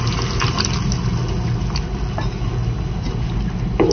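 Yogurt gravy with capsicum and tomato simmering in a pan and stirred with a wooden spatula: a low steady bubbling with a few soft ticks.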